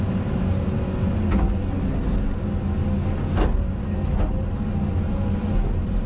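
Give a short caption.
Caterpillar 320 hydraulic excavator's diesel engine running steadily as the machine works.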